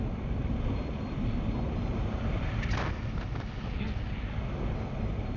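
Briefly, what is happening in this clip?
Steady low rumble of wind buffeting the camera microphone in paraglider flight, from the airflow of flying at about 35 km/h airspeed.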